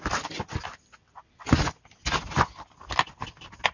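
Screwdriver prying at the plastic clips of a car's COM2005 steering-column switch unit: scattered plastic clicks and scrapes, the loudest a little before one and a half seconds in.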